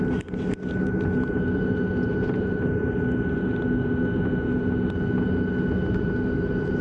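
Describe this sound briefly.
Boeing 737-700's CFM56-7B jet engines running at taxi power, heard inside the cabin over the wing: steady engine noise with a constant high whine.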